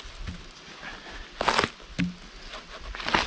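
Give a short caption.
Tough aspen bark being pried and peeled off a log with a knife: a run of cracks, scrapes and knocks.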